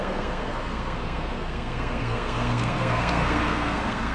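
Street traffic: a motor vehicle driving past, its engine note swelling and loudest about two to three seconds in, over a steady traffic noise.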